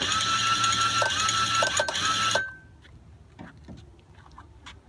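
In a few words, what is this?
anchor windlass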